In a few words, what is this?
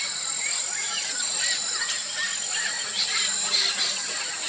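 insects and birds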